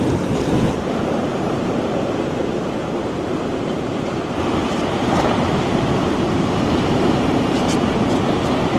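Sea waves washing on the shore with wind, a steady rushing noise, with a few faint clicks about four and a half and seven and a half seconds in.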